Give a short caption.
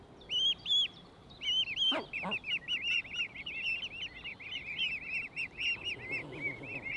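Mute swan cygnets, about 20 days old, cheeping without a break in a dense chorus of short, high peeps.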